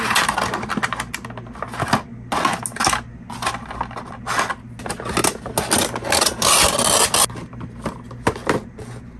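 Clear plastic packaging insert crackling and clicking as a vinyl figure is pressed into it and slid into a cardboard window box. The handling noise comes in a run of short bursts, busiest about seven seconds in, and stops about nine seconds in.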